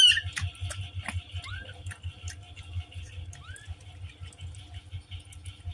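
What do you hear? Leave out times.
Newborn kittens squeaking.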